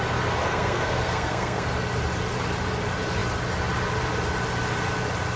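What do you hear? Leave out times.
French fries sizzling in hot frying oil as they are scooped out with a slotted spoon, over a steady low hum and a thin steady whine.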